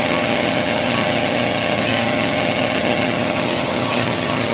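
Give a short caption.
Petrol brush cutter with a nylon line head.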